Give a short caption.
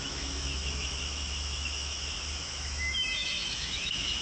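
Outdoor ambience of a steady high insect drone.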